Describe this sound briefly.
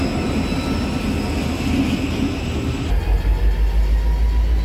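EMD diesel-electric freight locomotive running close by, a loud, deep, pulsing engine rumble with tones above it that slowly rise and fall.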